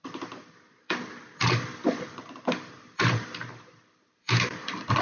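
Computer keyboard keys pressed one at a time: about nine separate clacks, spaced irregularly.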